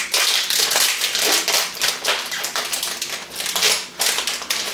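Foil wrapper of a Yu-Gi-Oh booster pack crinkling as it is torn open and handled, in an irregular run of loud rustling bursts that stops shortly before the end.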